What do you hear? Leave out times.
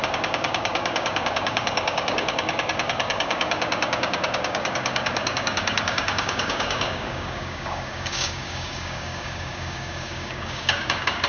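Concrete breaker hammering rapidly and steadily while breaking up concrete.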